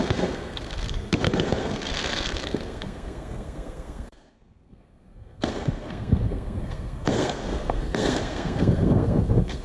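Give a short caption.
New Year's fireworks going off in quick succession: many sharp bangs and crackles from shells bursting at once, over a steady rumble.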